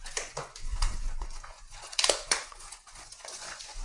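A cardboard trading-card box being handled and opened by hand, its wrapping crinkling and tearing in a run of short crackles, with a sharper snap about two seconds in.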